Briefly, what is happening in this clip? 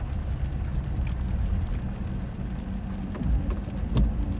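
Car driving slowly on a wet road, heard from inside the cabin: a steady low rumble of engine and tyres, with a few faint clicks.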